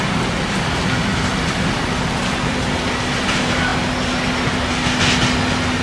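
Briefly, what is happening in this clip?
Wagons of a long intermodal freight train, loaded with swap bodies and tank containers, rolling past: a steady rumble of steel wheels on rail with a held low tone, broken by occasional sharp clicks.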